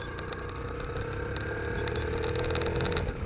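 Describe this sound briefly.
Motorcycle engine accelerating.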